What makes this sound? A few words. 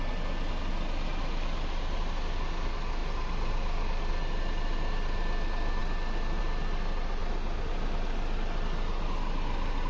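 truck engine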